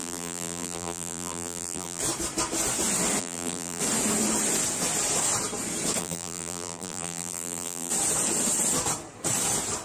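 Fiber filling machine running, its blower making a steady airy hiss as it moves loose fiber. The hiss drops away briefly about eight and a half seconds in.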